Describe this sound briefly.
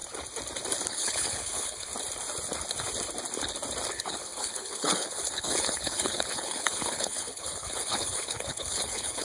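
Mountain bike ridden over a rough dirt and grass trail: a dense, steady clatter of tyres on bumpy ground and the bike and its handlebar-mounted camera rattling.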